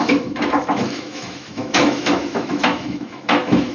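Phillips screwdriver driving a screw through a cash drawer mounting bracket into the steel base of the drawer: a series of irregular clicks and knocks as the screw is turned and the parts shift.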